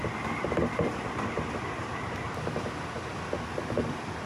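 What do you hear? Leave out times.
Tobu 30000 series train heard from inside the car: wheels clacking over rail joints.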